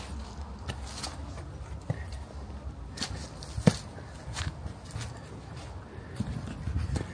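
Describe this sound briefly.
Footsteps on leaf-covered concrete, irregular steps and scuffs.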